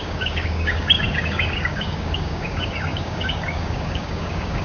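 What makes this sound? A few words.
bulbul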